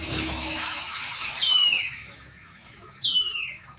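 Two short whistled calls, each falling in pitch, about a second and a half apart, over a steady high hiss of outdoor ambience.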